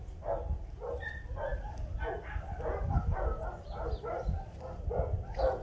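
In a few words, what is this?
dog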